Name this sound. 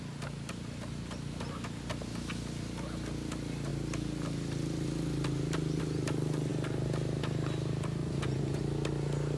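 vehicle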